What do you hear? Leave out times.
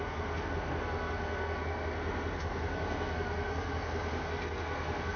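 Union Pacific diesel-electric locomotive idling while stopped: a steady low engine rumble with a constant high whine over it and a few faint ticks.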